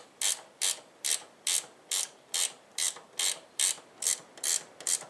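Hand socket ratchet being swung back and forth on a bolt, its pawl clicking in short, even bursts about two and a half times a second as the bolt is tightened.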